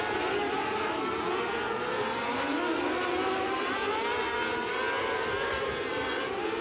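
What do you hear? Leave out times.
Onboard sound of a dirt-track race car's engine at high revs, its pitch wavering up and down as the throttle comes and goes through the turns, with one deep dip and climb back.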